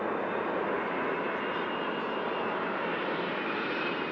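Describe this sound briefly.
Airbus A380-800 with four Engine Alliance GP7200 jet engines on final approach, loud and steady.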